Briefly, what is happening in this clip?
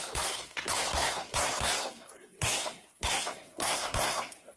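Semi-automatic competition pistol fired rapidly, mostly in quick pairs of shots (double taps) with short gaps between pairs, some fifteen shots in all.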